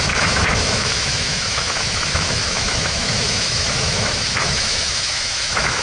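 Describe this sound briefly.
Steady rushing hiss of wind and water around a small sailing yacht under way, with a few short ticks scattered through it.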